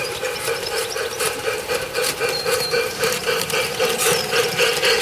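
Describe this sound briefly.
Garden-railway model trains running on track.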